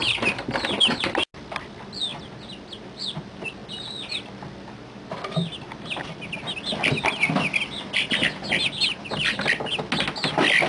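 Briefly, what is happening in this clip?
A brooder full of month-old mixed-breed chicks peeping, many short high chirps overlapping.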